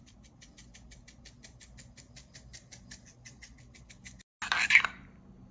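Chili flakes dispensed from a small spice container over a plate of labneh: a quiet, even run of dry ticks, about six a second, which stops suddenly. About four and a half seconds in comes a brief, louder rustling noise.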